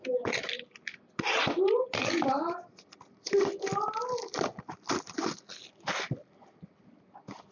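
Cardboard trading-card box being torn open by hand: a run of short, sharp ripping and crinkling sounds, with a few wavering squeal-like tones mixed in between about one and four seconds in.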